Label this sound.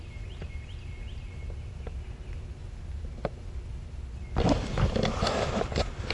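footsteps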